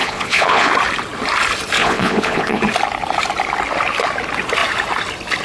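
Water splashing and sloshing irregularly as a person wades through shallow muddy pond water at the bank, with a sharp splash every second or so.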